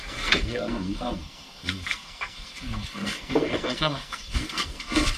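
Thick fired-clay roof tiles clinking and knocking against one another and against wooden battens as they are lifted from a stack and laid, in short irregular clicks.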